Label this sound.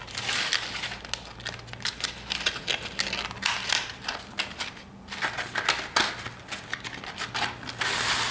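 paper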